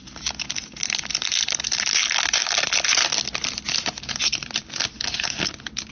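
Foil wrapper of a 2017-18 Status basketball card pack being torn open and crinkled by hand, a dense crackling that is loudest in the middle and dies down about five and a half seconds in.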